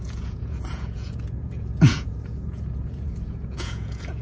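Chewing a mouthful of lettuce-wrapped burger, with faint scattered mouth noises. A short vocal grunt with falling pitch comes about one and a half seconds in, over a steady low hum.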